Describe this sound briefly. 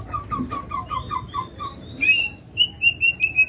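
Caged songbird singing whistled phrases of sliding notes and quick trills.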